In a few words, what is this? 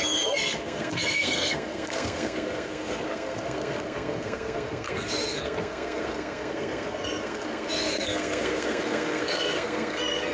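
dog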